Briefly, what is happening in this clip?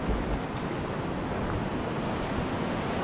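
Whitewater rapids rushing: a steady, loud wash of moving river water.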